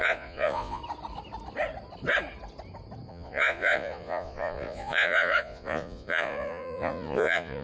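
Black-and-tan puppy barking: a run of short, sharp, high yaps every second or so, some in quick pairs.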